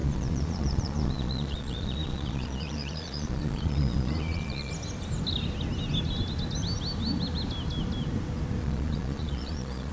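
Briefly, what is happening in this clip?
Several small songbirds singing and calling in overlapping chirps and trills, over a low steady rumble.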